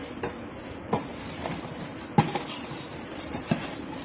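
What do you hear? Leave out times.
A steel ladle stirring and tossing masala puffed rice in a stainless steel bowl, with irregular clinks of metal on metal.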